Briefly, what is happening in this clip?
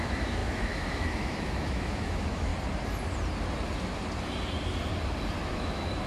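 Steady road traffic with a continuous low rumble and no distinct events.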